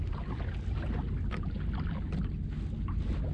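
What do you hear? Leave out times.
Steady low rumble of wind and water around a small wooden outrigger fishing boat at sea, with scattered small clicks and splashes throughout.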